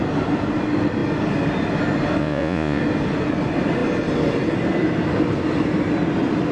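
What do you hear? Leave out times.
CSX intermodal freight train rolling past, a loud, steady noise of its cars' wheels on the rails that holds even throughout.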